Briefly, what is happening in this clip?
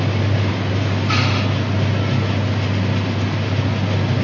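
Steady low mechanical hum.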